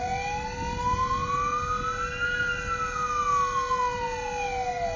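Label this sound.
siren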